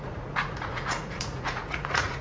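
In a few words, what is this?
paper rustling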